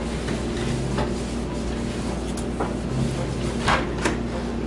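Cloth rubbing over a wooden kitchen cabinet door, with two sharp knocks against the wood about four seconds in, half a second apart.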